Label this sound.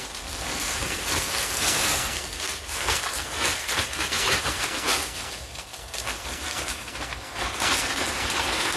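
pouring soil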